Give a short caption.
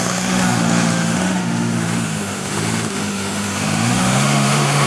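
Sonalika DI 50 RX Sikander tractor's diesel engine running under load while driving a rotavator through the soil.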